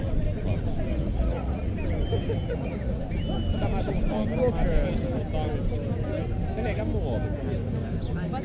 Kiikeli, Oulu, Finland - Friday evening at Kiikeli
The island 'Kiikeli' is really popular among younger folk during warm summer evenings. This time the island was full of young people spending time with their friends. Zoom H5, default X/Y module.